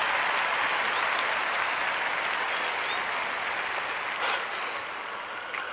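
Audience applauding steadily, slowly dying away.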